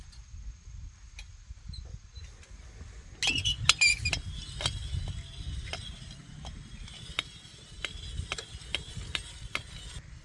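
Rusty metal pulley squealing and clicking as a rope runs through it. The clicks come about twice a second, from about three seconds in until they stop abruptly near the end, over a low steady rumble.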